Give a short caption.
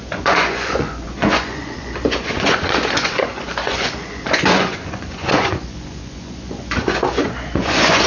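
Paper food wrappers crinkling and rustling as they are unfolded and handled, in irregular spells with short quieter pauses, with occasional light knocks of takeaway boxes being moved about on a wooden table.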